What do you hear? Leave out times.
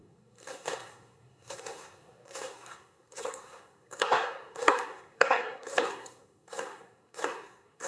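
Kitchen knife slicing through the white bulbs of green garlic onto a cutting board, each cut a crisp crunch ending in a knock of the blade on the board.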